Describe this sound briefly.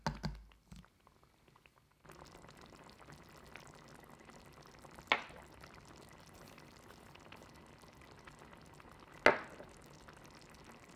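Tomato sauce simmering in a pan, a steady bubbling hiss, broken by two sharp knocks of the spatula on the pan and later a run of quick taps as the sauce is stirred. Before the simmering starts, a few light clicks of a spoon in a jar.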